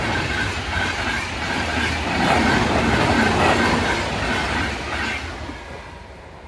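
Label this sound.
train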